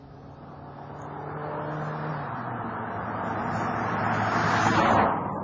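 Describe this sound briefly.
Mazda CX-3 driving up a road and passing close by.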